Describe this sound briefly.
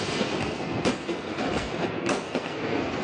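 Fireworks and firecrackers going off all around: many sharp, irregular bangs over a constant din of further explosions.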